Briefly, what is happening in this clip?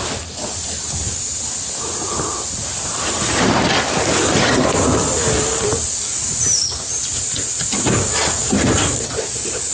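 Footsteps crunching and rustling through dry leaves, twigs and brush on rocky ground, with irregular scrapes and knocks as a person pushes in under the low, loose corrugated-metal sheets of a shack.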